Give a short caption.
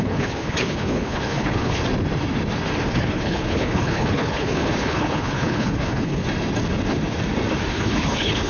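Freight train cars rolling past at a level crossing: a steady rumble of steel wheels on rail with a clickety-clack of wheels over joints.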